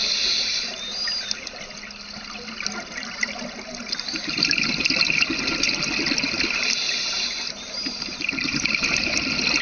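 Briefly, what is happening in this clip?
Scuba diver breathing through a regulator, heard underwater.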